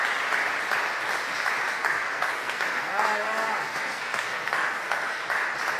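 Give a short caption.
Audience applauding steadily.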